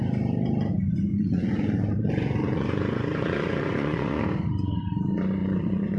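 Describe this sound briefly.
Loud, steady engine noise of motor traffic close by, with a low pitch that wavers and holds.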